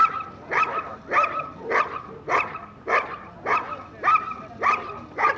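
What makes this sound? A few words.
dog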